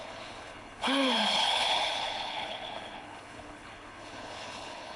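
A woman's audible sigh: a long exhale that begins with a short voiced hum about a second in, then trails off as breathy air over about two seconds, taken while holding downward facing dog.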